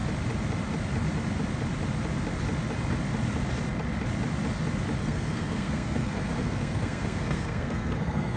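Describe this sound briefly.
Steady, faint low hum with a thin high whine from a syringe pump's motor pushing fluid into a microfluidic chip.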